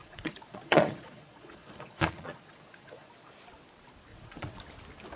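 Kayak and paddle knocking and scraping on a wooden launch ramp: a scrape about half a second in, a sharp knock a little later, then a few faint taps.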